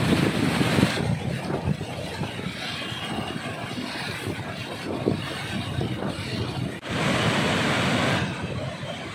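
Flood water rushing and churning as it is released through a river barrage's open gates, a steady wash of white-water noise with wind buffeting the microphone. It jumps louder for about a second at the start and again for about a second and a half around six and a half seconds in, cutting abruptly at each change.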